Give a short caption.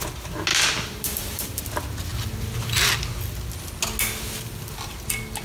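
Scattered small metallic clicks and ticks of steel valve keepers being picked out of the valve spring retainers on an LS-engine cylinder head with a magnet, a few of the clicks sharper than the rest.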